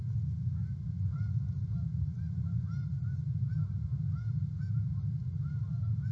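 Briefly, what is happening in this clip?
Outdoor nest-cam audio: a steady low rumble throughout, with many faint honking calls of distant birds scattered through it.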